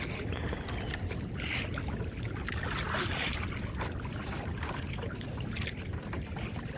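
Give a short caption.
Steady low wind and sea noise around a small fishing boat.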